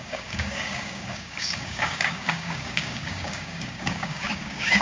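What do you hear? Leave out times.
Room bustle of people moving about a hearing room: scattered footsteps, chair and table knocks, and rustling at an irregular pace over a low background hum.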